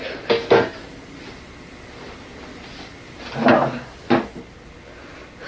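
Knocks and thumps of a person tumbling off a metal folding chair onto the floor. The sharpest knock comes just under half a second in and a heavier one near the middle, with a few short grunts or vocal noises between.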